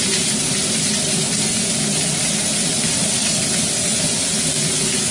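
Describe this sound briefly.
Sliced leeks sizzling steadily in hot olive oil in a frying pan on a gas hob.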